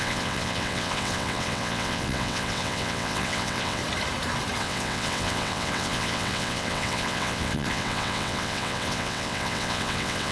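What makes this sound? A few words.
background noise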